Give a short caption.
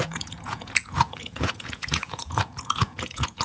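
Close-miked chewing of raw mullet stomach (gizzard) pieces dressed in sesame oil: a dense run of quick sharp clicks from the mouth.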